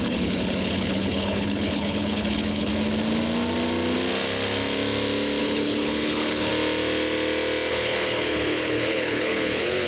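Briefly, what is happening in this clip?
Modified 4x4 pulling truck's engine at full throttle dragging a weight-transfer sled.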